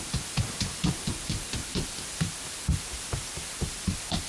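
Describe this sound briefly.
A toddler's bare feet running on a chipboard floor.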